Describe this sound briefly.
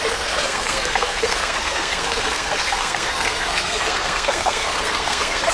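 A stream running steadily: a continuous rush of water with many small splashes and drips.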